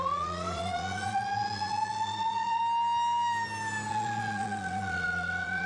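Fire engine siren wailing: one long tone that rises slowly in pitch, then sinks a little, over a steady low hum, and cuts off suddenly near the end.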